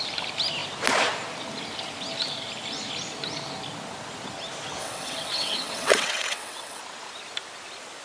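Two crisp golf iron strikes on the ball, about five seconds apart, each a sharp click. Birds chirp faintly in the background.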